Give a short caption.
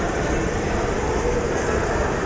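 Steady, even background noise of a large indoor hall, picked up by a phone microphone, with no distinct events.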